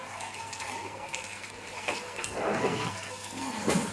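A steady rush of running water over a low hum, with a louder clunk just before the end as the oven door is pulled open.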